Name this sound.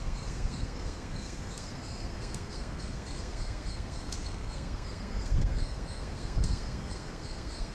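room noise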